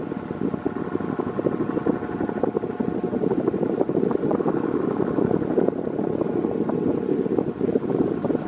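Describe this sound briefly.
Ventisol New 50 cm wall fan running steadily on its lowest speed with a borrowed Ventisol Turbo 6 turbo-style blade: an even rush of moving air with a steady hum of several tones over it.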